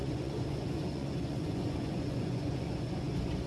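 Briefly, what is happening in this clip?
A steady low mechanical hum with constant droning tones over a background hiss.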